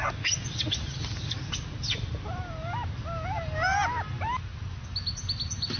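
Macaques giving short, wavering coo-like calls several times, bunched up in the middle, with thin high squeaks and chirps among them and a steady low hum underneath.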